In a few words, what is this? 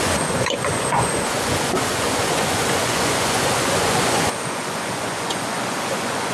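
river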